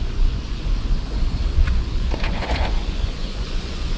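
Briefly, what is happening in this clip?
Wind rumbling on the microphone over outdoor ambience.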